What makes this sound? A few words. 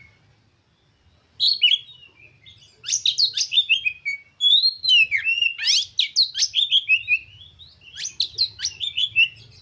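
magpie-robin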